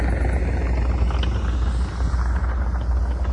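Heavy diesel machinery running steadily, a deep, continuous engine rumble.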